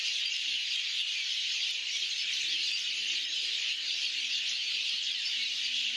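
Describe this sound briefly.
Loud, steady insect chorus, a dense high shrill drone that keeps up without a break.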